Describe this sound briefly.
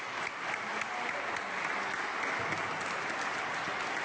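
Concert audience applauding.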